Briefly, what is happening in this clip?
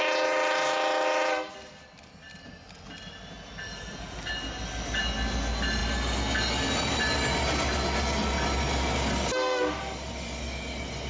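Freight train passing.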